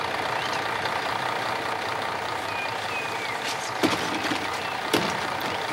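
Truck engine idling steadily, now running again after roadside repair work, with a few light knocks in the second half.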